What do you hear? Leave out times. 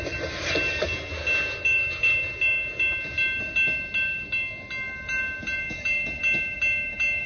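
Railroad grade-crossing bell ringing in rapid, even strokes.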